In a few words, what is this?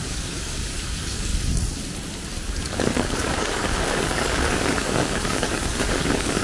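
rain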